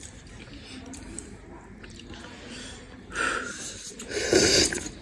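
Noodles being slurped from a bowl: two short slurps, the second louder, about three and a half and four and a half seconds in, against faint room sound.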